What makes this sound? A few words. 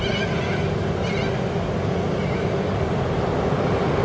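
traffic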